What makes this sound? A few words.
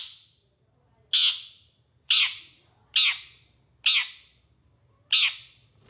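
shrike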